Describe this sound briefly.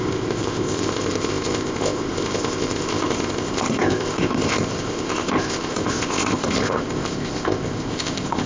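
Rusty metal parts of an antique Model T screw jack being sloshed and scrubbed by gloved hands in a plastic tub of rust-removal solution: splashing liquid, wet scraping and sharp knocks of metal here and there, over a steady hum.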